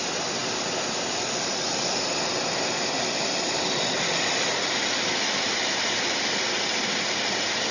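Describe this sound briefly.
Vacuum cleaner running at full power, pulling air through a Lego turbine engine: a loud, steady rush of air with a high whine.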